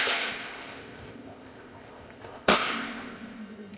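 Two sharp clashes of sword-and-buckler sparring weapons, one at the start and a louder one about two and a half seconds later, each ringing on in the echo of a large hall.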